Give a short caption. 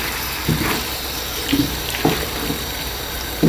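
Diced raw chicken sizzling gently in oil in a non-stick frying pan as it is stirred, with a handful of short knocks of the silicone spatula against the pan.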